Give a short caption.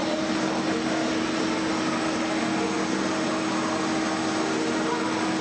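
CNC lathe running with a steady hum holding two low tones over a constant hiss, while hard-turning forged steel with a CBN insert.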